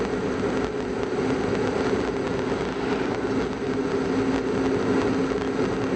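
Steady engine and road noise of a car driving at a constant speed, heard from inside the cabin, with a low even drone and a hiss of tyre noise.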